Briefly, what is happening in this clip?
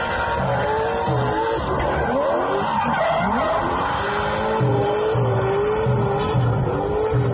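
Nissan 200SX (S14) with a turbocharged Toyota 1UZ-FE V8 drifting: the engine note rises and falls with the throttle while the rear tyres squeal and smoke.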